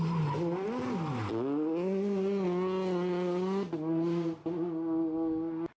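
Citroën DS3 R5 rally car's turbocharged 1.6-litre four-cylinder engine at high revs. Its pitch falls and climbs again between about a half and one and a half seconds in as it goes through the corner, then holds high and steady, with brief breaks near three and a half and four and a half seconds in. The sound cuts out for a moment near the end.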